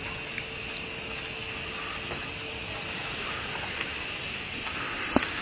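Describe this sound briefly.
Steady, high-pitched chorus of jungle insects, crickets or cicadas, trilling without a break. A scattering of sharp clicks stands out above it now and then.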